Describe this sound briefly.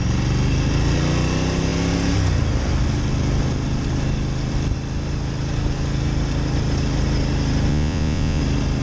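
Ducati Monster 900's air-cooled V-twin engine running while the bike is ridden.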